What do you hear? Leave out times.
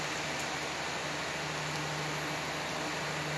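Heavy rain falling, a steady, even hiss, with a low hum that swells and fades several times.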